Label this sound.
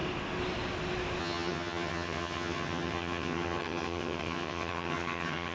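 jet airliner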